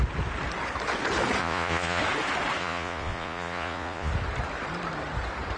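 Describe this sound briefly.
River water splashing and sloshing as a dog wades through it.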